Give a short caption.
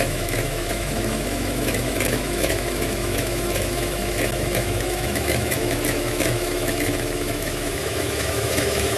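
Electric hand mixer running steadily, its beaters whisking a runny egg-and-sugar batter in a plastic bowl, with scattered clicks.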